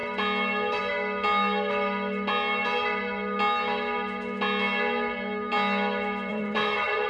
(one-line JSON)
{"title": "Huldange, Luxemburg - Huldange, church, bells", "date": "2012-08-04 20:00:00", "description": "An der Hauptstraße nahe der Kirche. Der Klang der Abendglocken um 20:00 Uhr begleitet vom Straßenverkehr vorbeifahrender Fahrzeuge. Wenn man aufmerkam hinhört, bemerkt man das an- und auschwingen der Glocke im Glockenturm.\nAt the main street nearby the church. The sound of the church bells at 8 p.m.accompanied by the traffic sound of cars passing by. If you listen careful you can hear the swinging of the bell in the bell tower.", "latitude": "50.16", "longitude": "6.01", "altitude": "522", "timezone": "Europe/Luxembourg"}